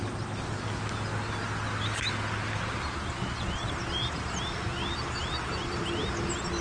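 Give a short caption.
Outdoor ambience: birds chirping over a low steady rumble.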